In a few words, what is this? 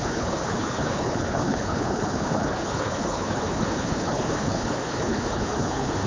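floodwater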